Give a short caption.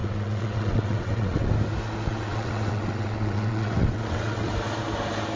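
Valtra T190 tractor's six-cylinder diesel engine running steadily under load as it pulls a plough through heavy wet soil, over a wide rushing noise of the tractor and the turning earth.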